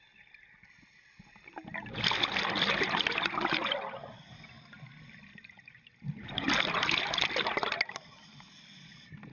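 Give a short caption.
Scuba diver's regulator heard underwater.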